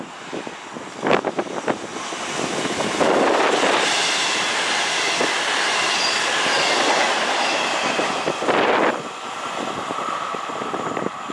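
CrossCountry Voyager diesel multiple unit passing through a station at speed. Its rush of engines and wheels builds as it approaches and stays loudest for about five seconds as it goes by, with high whining tones over it. It then drops suddenly to a steadier, quieter running noise with one held tone as the train draws away.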